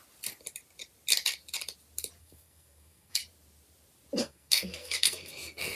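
Lego bricks handled in the fingers and pressed together: faint, scattered plastic clicks and rustles, coming more thickly in the last couple of seconds.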